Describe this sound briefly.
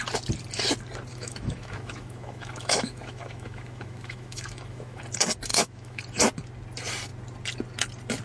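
Rice noodles being slurped and chewed close to the microphone: irregular wet slurps and mouth smacks in clusters, over a low steady hum.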